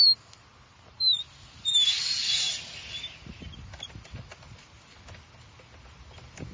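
Outdoor hose spigot squeaking sharply twice as its valve and fittings are turned, then a hiss of about a second as water starts through the opened valve into the garden hose. Soft knocks and rustles from hands on the fitting follow.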